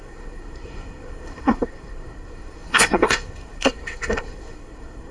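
Handling an egg over a glass baking dish: a few short, sharp clicks and knocks as an egg is cracked and added to a stuffed pepper. The first comes at about one and a half seconds in, then a quick cluster near the middle, the loudest about three seconds in.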